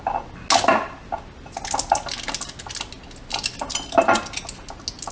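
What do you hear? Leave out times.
Small glass drink bottle being handled and worked at its cap.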